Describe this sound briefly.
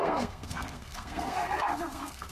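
Several small dogs barking and whining, with a few sharp barks among the noise.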